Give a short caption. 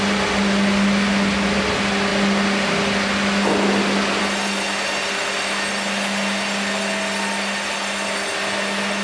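Fimaksan Fi.120 tandem band saw and Fi.130 hydraulic log carriage running as a log is fed through and sawn: a constant low hum under a steady wash of machine noise.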